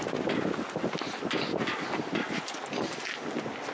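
Footsteps on pavement with handheld-camera handling noise: irregular light clicks and scuffs over a faint steady outdoor hiss.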